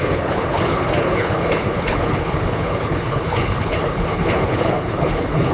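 Indian Railways passenger train of blue sleeper coaches running past, a steady rumble of wheels on rail with irregularly spaced clicks as the wheels cross rail joints.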